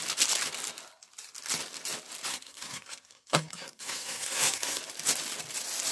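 Plastic packaging crinkling and rustling as the bag and the folded thermal window mats inside are lifted and handled, in uneven bursts with two short lulls. There is one sharp, loud crackle just past halfway.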